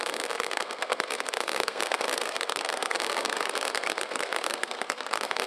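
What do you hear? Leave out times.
Fireworks: a dense, continuous barrage of aerial shells bursting, packed with crackles and pops.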